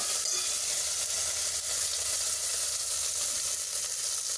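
Tomatoes, curry leaves, chilli and crushed garlic and spices sizzling in hot oil in a steel pot as the rasam tempering fries, a steady hiss.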